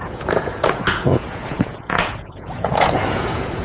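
Go stones for a demonstration board clattering and clicking as a hand picks through the tray of stones, with a few sharp knocks as pieces are taken up and set on the board, and a brief rustle near the end.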